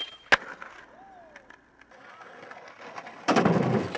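Skateboard tricks on concrete: two sharp cracks of the board close together near the start, then the wheels rolling. Near the end comes a louder rough scrape lasting about half a second, the board grinding along the edge of wooden pallets.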